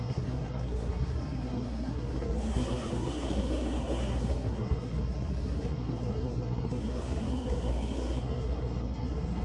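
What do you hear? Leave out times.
Heavy machinery running with a steady low rumble and hum.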